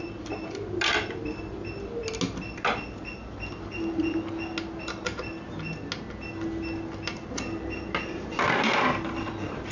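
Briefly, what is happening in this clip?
Irregular clicks and knocks of a blender's parts and tools being handled during repair.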